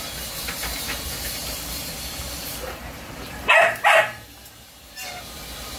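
A dog barks twice in quick succession about three and a half seconds in. Before that there is only faint handling noise from plastic fan parts being fitted together.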